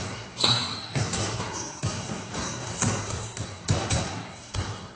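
Basketballs bouncing on a hard floor in a large echoing concrete-block room: irregular thuds, about two a second, each ringing briefly off the walls, with a few short high sneaker squeaks.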